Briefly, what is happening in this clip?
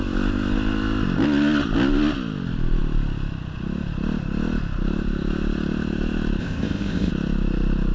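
Honda CRF450 dirt bike's single-cylinder four-stroke engine, revving up and down several times while riding across sand, with frequent short knocks and clatter.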